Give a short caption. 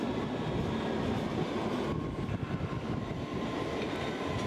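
London Underground S stock train passing close at speed, its wheels rumbling on the rails, with steady high whines running over the rumble.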